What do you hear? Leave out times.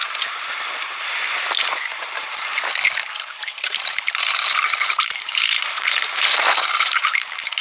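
Tin cans and plastic food packaging being rinsed in a sink: water splashing from the tap, with frequent clinks and rattles as the cans and containers are handled.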